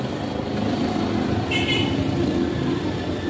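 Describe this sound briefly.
Road traffic noise, a steady low rumble of passing vehicles.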